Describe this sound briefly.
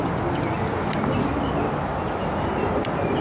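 Steady outdoor background noise with a few faint bird chirps and three sharp clicks.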